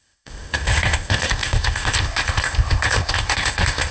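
Rapid typing on a computer keyboard: a fast, uneven run of key clicks that starts about half a second in.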